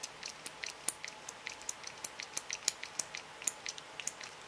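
Pump of a face cream bottle pressed again and again, a quick run of short clicks about three or four a second; the pump is being primed and is not yet dispensing cream.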